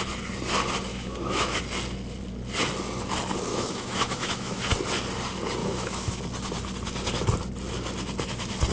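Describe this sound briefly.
Plastic-gloved hands pressing and smoothing raw meatloaf mixture into a glass loaf pan: faint, irregular squishing and crinkling of the gloves.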